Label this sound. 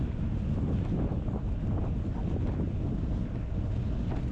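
wind noise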